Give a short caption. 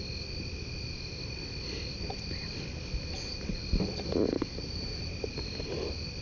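Evening insect chorus: a steady high trill runs throughout.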